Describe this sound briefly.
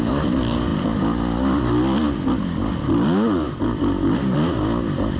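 Off-road dirt bike engine running hard, its pitch rising and falling over and over as the throttle opens and closes.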